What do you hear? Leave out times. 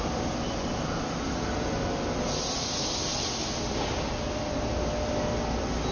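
Laser tube cutting machine running.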